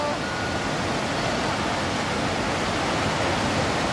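FlowRider surf simulator's pumped sheet of water rushing steadily up the wave surface: a loud, constant hiss.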